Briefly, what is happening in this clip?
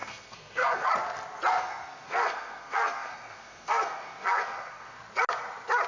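Dog's hold-and-bark at the blind in IPO protection work, barking steadily at the cornered helper.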